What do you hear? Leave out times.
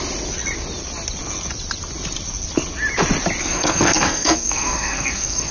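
Steady high-pitched chorus of crickets and other insects. Scattered short knocks and splashes come from hands working in wet mud and shallow water.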